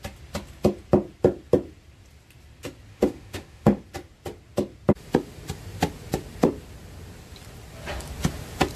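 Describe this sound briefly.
A broad kitchen knife chopping fresh leafy herbs on a round wooden cutting board.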